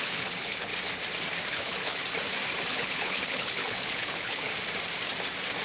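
Heavy hail and rain pelting down: a dense, steady hiss made of countless fine patters.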